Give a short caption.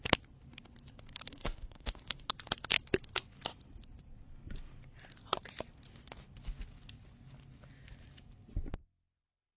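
Plastic packaging crinkling and crackling right up against a microphone, with a run of sharp crackles and a little tearing, as it is handled and opened.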